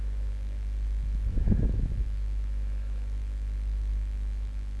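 Steady low hum, with a brief low rumble about two seconds in.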